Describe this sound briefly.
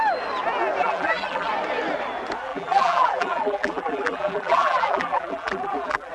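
A stadium crowd cheering and yelling.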